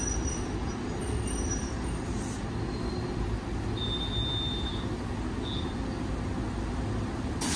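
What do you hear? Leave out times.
Kotoden electric train running, heard from inside the car: a steady low rumble.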